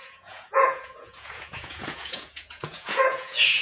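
A dog barking three times, short sharp barks at the start, just under a second in and about three seconds in, while it plays tug with a cloth rag, with scuffling and rag noise between the barks.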